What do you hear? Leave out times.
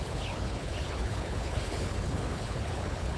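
Wind buffeting the microphone out on open water.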